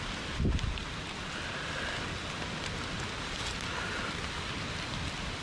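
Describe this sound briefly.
Steady rain falling on the wet leaves and undergrowth of a woodland floor, with a couple of low thumps.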